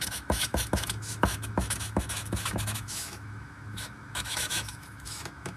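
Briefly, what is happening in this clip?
Felt-tip marker writing on lined notebook paper: many short, irregular pen strokes with a few brief pauses between words.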